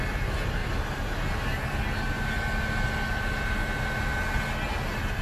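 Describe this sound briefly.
Handheld heat gun running steadily: a hiss of blowing air with a high, even motor whine.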